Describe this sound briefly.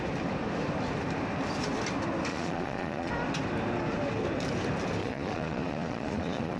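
Cabin noise of a 789-series electric express train running at speed on the line, a steady rumble with a few sharp clicks scattered through it.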